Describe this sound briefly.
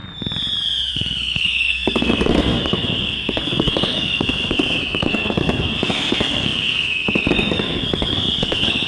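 Fireworks from a Brothers Grand Slam Cat 3 display kit firing.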